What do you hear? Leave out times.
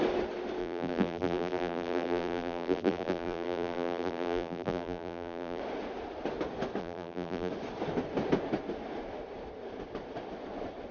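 Battery-operated toy steam locomotive running around a round plastic track: its small electric motor whirs steadily with a low hum that creeps slightly up in pitch, and the plastic wheels click and rattle over the track.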